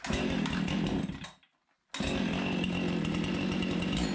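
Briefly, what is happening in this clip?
Gas chainsaw being started.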